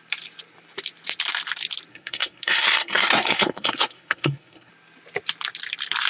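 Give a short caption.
Hands opening a box of trading-card packs.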